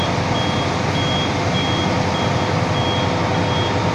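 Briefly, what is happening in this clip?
Fire engine's diesel engine running steadily, with a high-pitched warning beeper sounding over and over while its aerial ladder is raised.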